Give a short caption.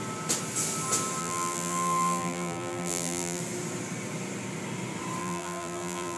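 Automatic tunnel car wash heard from inside the car's cabin: water spraying and cloth wash strips sweeping over the glass, over a steady machinery rumble with a thin whine. Short hissing surges of spray pass over the car a few times.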